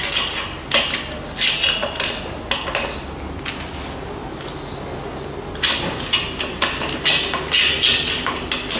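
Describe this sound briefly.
Clinks and light knocks of the Mitsubishi 4B10's metal main bearing caps and bearing shells being handled and set down on the engine block. They come in two bursts of quick clinks.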